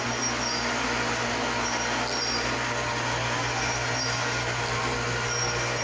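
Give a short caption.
Electric winch hoist of a steel motorcycle lift platform running steadily with a low hum as it lowers the platform.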